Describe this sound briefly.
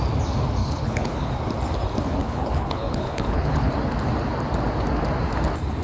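Outdoor nature ambience.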